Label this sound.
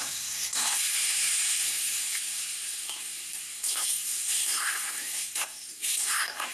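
sizzling milk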